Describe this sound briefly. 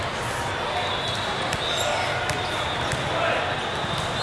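Echoing hubbub of a large hall full of volleyball courts: many overlapping distant voices with volleyballs thudding on the floor and off hands and arms.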